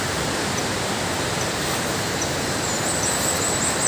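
Steady, even outdoor hiss of an orchard, with a faint run of quick, high-pitched chirps starting about three seconds in.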